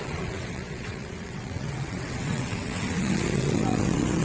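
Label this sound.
traffic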